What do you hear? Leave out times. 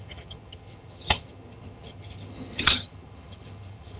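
Petrified Fish PFP03 Victor liner-lock flipper knife being flipped open and closed.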